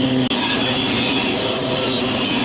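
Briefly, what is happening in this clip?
Table saw ripping a wooden board lengthwise.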